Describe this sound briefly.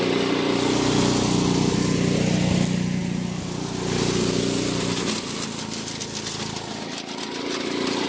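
Mighty Mac wood chipper's 7 hp Briggs & Stratton single-cylinder engine running hard under load, its note and loudness rising and falling several times as it works. It is running strongly on a freshly rebuilt carburetor.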